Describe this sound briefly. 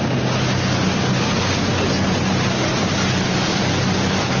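Motorboat under way at steady speed: a constant low engine hum under the rush of water along the hull, with wind buffeting the microphone.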